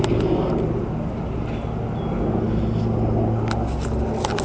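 Steady low engine drone with a deep hum under it, and a few faint clicks near the end.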